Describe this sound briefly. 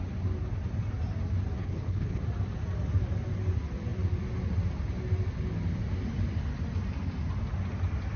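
Steady low rumble of a car's engine and road noise as the car rolls slowly along.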